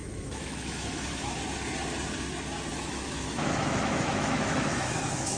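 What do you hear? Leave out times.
Road vehicle engine noise under scattered voices of people talking.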